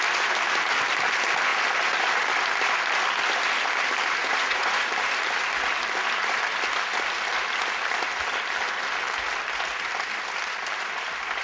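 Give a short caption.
Theatre audience applauding, a dense steady clapping that slowly fades out.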